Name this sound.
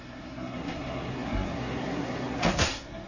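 nail gun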